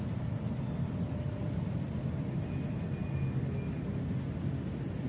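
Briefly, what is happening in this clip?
Steady road traffic noise: a low, continuous rumble of cars and heavy trucks passing on a busy road.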